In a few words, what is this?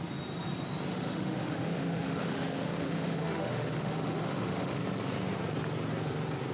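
vehicle engine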